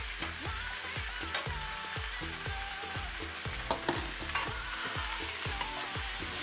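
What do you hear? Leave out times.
Chicken and pineapple chunks sizzling in a hot steel wok over a gas flame, stirred and tossed with a metal spatula that scrapes and clinks against the wok.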